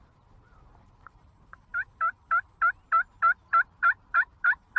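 Turkey yelps: a run of about a dozen evenly spaced two-part notes, about three a second, starting about two seconds in and growing louder.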